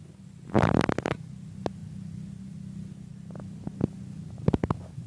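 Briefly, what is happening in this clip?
Handling noise of a handheld phone with a clip-on macro lens.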